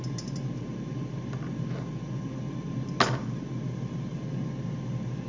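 Steady low fan-like hum, with a few faint clicks and one sharper click about three seconds in.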